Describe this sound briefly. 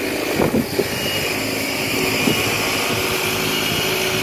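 Busy city street.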